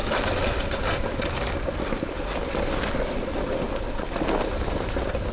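Kick-sled runners scraping steadily over a packed-snow road while four huskies pull it, with wind rushing over the microphone and the faint patter of paws.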